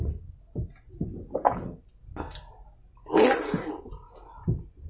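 Fingers squishing and mixing soft, starchy rice (phena bhat) with mashed vegetable on a steel plate: small wet squelches and clicks against the metal, with mouth sounds of chewing. A louder, brief, hissy scrape or slurp comes a little past three seconds in.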